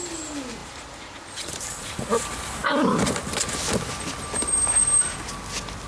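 Seven-week-old puppies yelping and whining: a short falling whine at the start, a few small yips, and a louder, sharper yelp about two and a half seconds in.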